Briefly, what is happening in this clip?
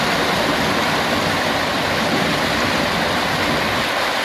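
Fast water rushing down a farm irrigation channel and pouring through the openings of a low concrete weir: a steady rushing and splashing.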